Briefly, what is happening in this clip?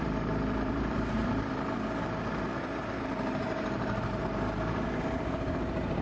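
Boat engine running steadily at an even pitch.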